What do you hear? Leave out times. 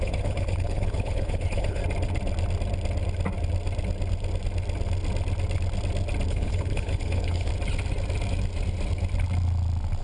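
Cruiser motorcycle engines idling with a steady low rumble close by, with a few swells as engines are revved and bikes pull away in a group.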